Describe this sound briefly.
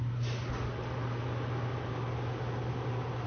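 Loud, steady low hum of a reach-in cooler's hermetic compressor, powered but failing to start.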